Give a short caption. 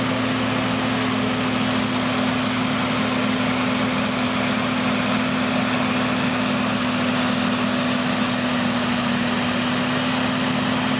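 John Deere 5830 self-propelled forage harvester chopping maize, with a tractor and trailer running alongside: a steady engine drone with a steady hum.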